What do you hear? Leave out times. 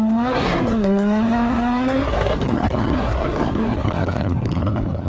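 Lamborghini Huracán's V10 engine accelerating hard, heard from inside the cabin.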